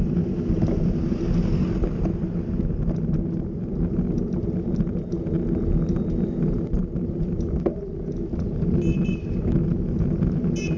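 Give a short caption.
Steady low rumble of wind and road noise on a bicycle-borne camera's microphone while riding through city traffic.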